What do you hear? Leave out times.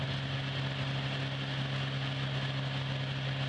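1993 Brush Bandit wood chipper's Wisconsin four-cylinder gas engine running steadily at a constant speed, a loud even drone with a strong low tone.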